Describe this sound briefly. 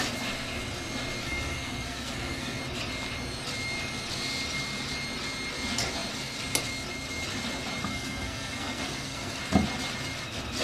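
Light knocks and clatter of a 3D-printed plastic pipe connector and a PVC tube being handled and set down on a tabletop.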